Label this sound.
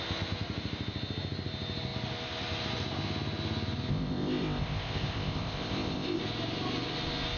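machine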